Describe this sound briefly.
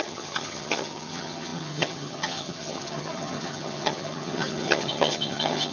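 Stir-fried egg noodles sizzling on a large, shallow steel pan while a metal spatula repeatedly scrapes and clacks against the pan, tossing and turning them.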